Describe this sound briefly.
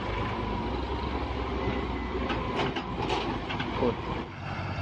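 Diesel engines of tractors and a wheeled excavator running steadily under load, the engine note changing a few times, with a few knocks.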